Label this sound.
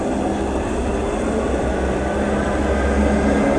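vehicle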